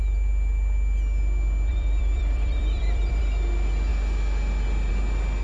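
Loud, steady low electrical hum with a steady high-pitched whine over it, and faint bird chirps about halfway through; the hum cuts off abruptly at the end.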